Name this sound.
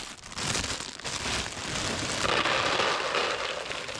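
handling noise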